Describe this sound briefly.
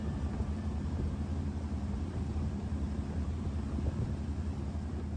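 River speedboat's engine running steadily at speed, with water rushing along the hull.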